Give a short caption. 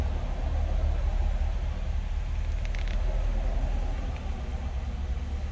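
Car engine idling.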